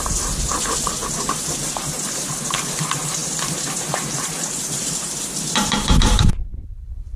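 Gravy simmering and thickening in a cast iron pot as it is stirred with a spoon: a steady bubbling hiss with small pops. About five and a half seconds in, a quick run of sharp knocks.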